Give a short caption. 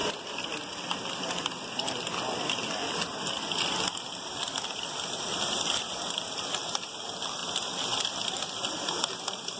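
LEGO Great Ball Contraption modules running: small plastic balls and LEGO mechanisms clattering, a dense steady rattle made of many small clicks.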